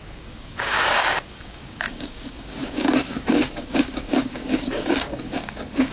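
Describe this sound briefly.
Close-up crunching of matcha-powdered ice chewed between the teeth: a dense run of crisp cracks and crunches.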